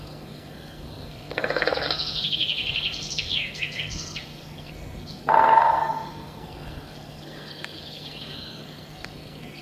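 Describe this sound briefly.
Great spotted woodpecker drumming.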